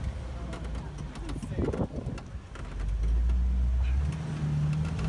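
Off-road tour Jeep engine running at crawling speed, a steady low hum. It swells louder and deeper for about a second, starting about three seconds in.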